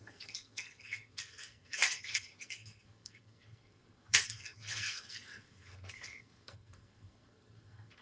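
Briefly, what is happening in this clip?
Small toy train wagons handled in the hands: irregular clicks, light clinks and rattles as their plastic bodies and wheels are turned over.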